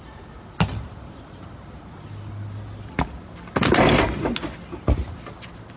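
Basketball shot at an outdoor hoop: a sharp knock about half a second in, then the loudest part about three and a half seconds in, a clattering burst as the ball hits the rim while the thrower falls to the ground, followed by a few smaller knocks.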